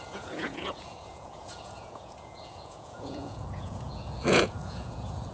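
A small dog gives one short, sharp bark about four and a half seconds in, with a faint brief yelp about half a second in, while small terrier dogs and puppies play together on grass.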